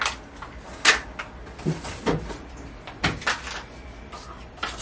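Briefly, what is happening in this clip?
Kitchen handling sounds: scattered clicks and knocks from a refrigerator door and items being taken out.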